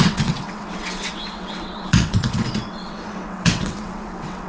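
Breaded chicken nuggets tossed one at a time onto a wooden floor. Each lands with a sharp tap followed by a few quick, smaller bounces, three times in all, about two seconds and then a second and a half apart.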